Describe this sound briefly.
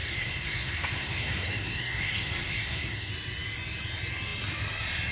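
Electric motors and rotor blades of an HX708 toy RC helicopter whirring steadily.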